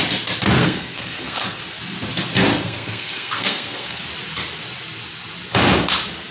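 Plastic packing straps being cut and pulled off a cardboard appliance carton: a string of sharp snaps and knocks roughly a second apart, the loudest and longest about five and a half seconds in.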